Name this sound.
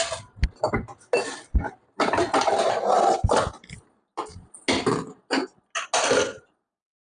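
metal dishes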